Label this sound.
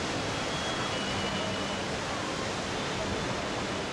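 waterfall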